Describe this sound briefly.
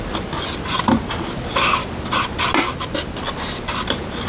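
Fingertip rubbing oil onto the rubber gasket of a new oil filter, with a few light clicks and taps from handling the filter in its cardboard box.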